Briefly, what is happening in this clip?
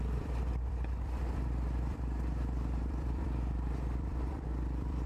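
Yamaha XT 660Z Ténéré's single-cylinder four-stroke engine running under way, its pitch rising and falling with the throttle over a steady low rumble.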